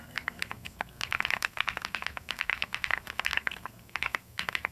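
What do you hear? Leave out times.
Typing on a Zoom75 mechanical keyboard.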